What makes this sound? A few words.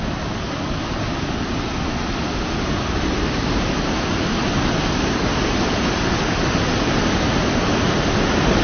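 waterfall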